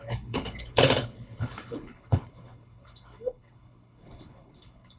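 Typing on a computer keyboard: a quick run of key clicks over the first two seconds or so, then only a few faint taps.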